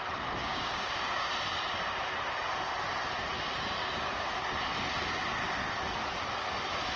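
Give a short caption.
Airbus Voyager KC3 tanker's twin Rolls-Royce Trent 700 turbofans running at taxi power as the aircraft taxis: a steady jet whine with several high held tones over a constant rush.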